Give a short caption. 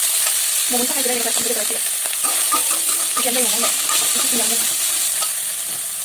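Chopped chicken, cabbage and onion sizzling in oil in a steel wok while a metal spatula stirs and scrapes them.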